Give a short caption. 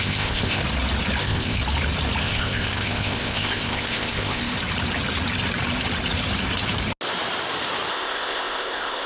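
Water running and falling in three sections joined by abrupt cuts. First a heavy pour splashing into a pool with a deep rumble.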